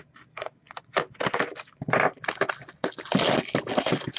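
Cardboard trading-card boxes and their packaging being slid aside and handled on a table: a few sharp clicks and knocks, then from about a second and a half in a dense run of scraping and rustling.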